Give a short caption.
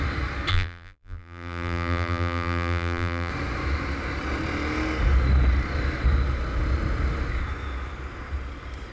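Honda TRX500 Foreman ATV engine running as it is ridden over rough ground, its pitch rising and falling with the throttle.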